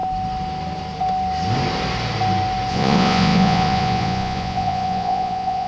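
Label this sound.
truck engine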